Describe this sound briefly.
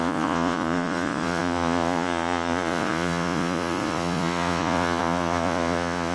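Road traffic passing through an intersection: cars and a city transit bus drive by one after another, each swelling and fading, over a steady low hum.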